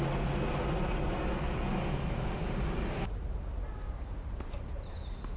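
Steady rumble of a passing vehicle with a low hum. It cuts off abruptly about two-thirds of the way in, leaving a faint low rumble.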